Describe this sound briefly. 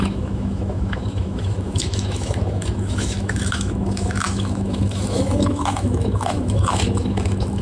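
Close-miked eating of fried quail with rice: wet chewing with scattered bites, crunches and mouth clicks, busiest in a few spells, over a steady low hum.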